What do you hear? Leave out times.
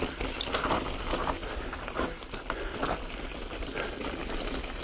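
A Specialized Stumpjumper S-Works 27.5 full-suspension mountain bike rolling fast downhill over loose rock: the tyres crunch over gravel and stones, and the bike rattles with many small knocks.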